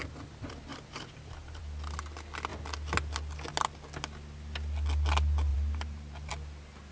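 Rabbits eating greens and bread: irregular crisp clicks and crunches of chewing and rustling leaves. A low hum swells and fades about four and a half to five and a half seconds in.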